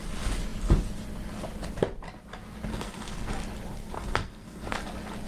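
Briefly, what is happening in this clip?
Plastic shrink wrap and foil trading-card packs crinkling and rustling as they are handled in a cardboard box, with many scattered clicks. A low steady hum runs underneath.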